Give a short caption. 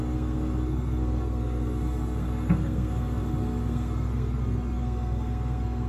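Kobelco SK75SR-3E 7.5-tonne excavator's diesel engine running steadily.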